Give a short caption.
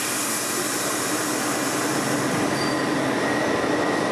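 New York City subway train on the 7 line running, with steady motor tones over loud wheel and rail noise.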